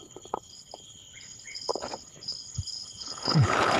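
Soft clicks and taps of hands working bait onto a fishing hook. A thin, high, steady tone sets in behind them. About three and a half seconds in, a loud rustle and scuffle as the person shifts, brushing clothing and plastic bait bags.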